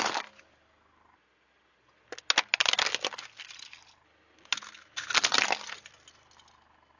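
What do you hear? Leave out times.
A car tyre rolling over objects on asphalt and crushing them.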